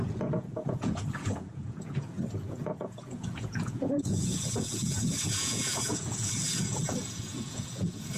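Big-game trolling reel's drag buzzing as line is stripped off, starting about four seconds in: a wahoo running with the bait. Before that come irregular knocks and thumps around the boat.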